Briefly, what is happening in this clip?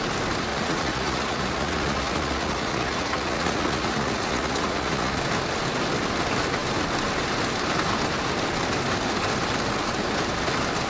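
Rain falling steadily, an even hiss of drops with no distinct thunderclap.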